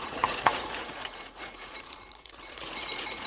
Sound effects > Objects / House appliances
Pouring cereal into bowl.